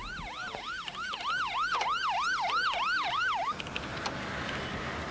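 Police car siren yelping, rising and falling quickly about three times a second. It cuts off abruptly a little before four seconds in, leaving steady road noise.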